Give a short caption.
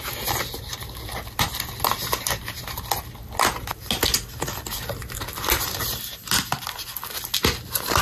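Paper and cardboard packaging tearing and rustling as a braided charging cable is unwrapped from its cardboard holder, with many small sharp clicks and taps.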